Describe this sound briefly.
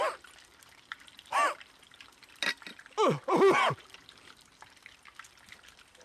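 A man's short, pained cries and yelps through an open mouth, about six in a row with the last two the loudest and falling in pitch, from burning his mouth on a bite of very hot deep-fried fish.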